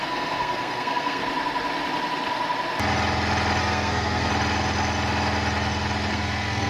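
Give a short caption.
Vertical milling machine running steadily with a constant whine.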